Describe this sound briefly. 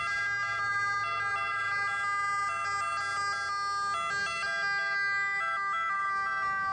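Ambulance sirens sounding with a two-tone pattern switching back and forth.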